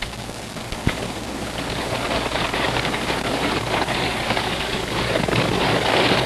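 Roller coaster train rattling and rushing along its track, the clatter building louder and dropping off sharply near the end, with a single knock about a second in.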